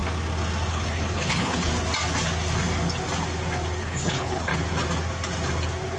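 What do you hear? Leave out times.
Diesel engines running steadily, with stretches of rubble clatter and scraping.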